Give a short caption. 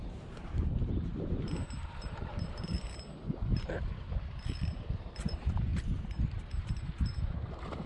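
Wind buffeting the microphone as a low rumble.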